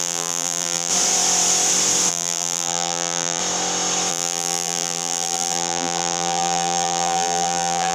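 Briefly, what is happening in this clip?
Compressed-air spray gun hissing steadily over the steady hum of the air compressor's motor.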